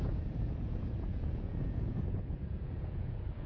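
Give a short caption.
Wind buffeting the microphone over the steady rumble of an off-road vehicle on the move.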